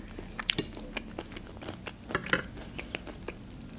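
Close-up chewing of a mouthful of Olivier salad, a run of soft, irregular wet mouth clicks and smacks.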